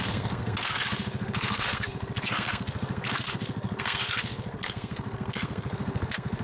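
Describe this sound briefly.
Yamaha ATV engine running steadily.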